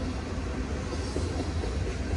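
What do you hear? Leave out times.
Freight train cars rolling steadily past at close range: the loud, continuous rumble and clatter of steel wheels running on the rails.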